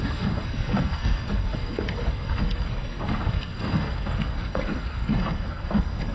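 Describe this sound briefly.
Wind buffeting the microphone on an open boat, a steady low rumble.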